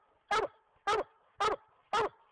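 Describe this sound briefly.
Black and tan coonhound chop-barking treed.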